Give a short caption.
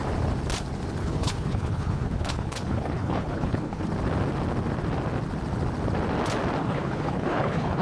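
Helicopter rotor and engine running steadily, heard through the open door, with rifle shots fired from the aircraft at the hogs.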